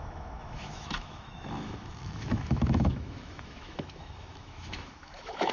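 Knocks and clicks on a plastic fishing kayak's hull, with a heavier thump about two and a half seconds in, and a small splash near the end as a hooked fish is brought alongside.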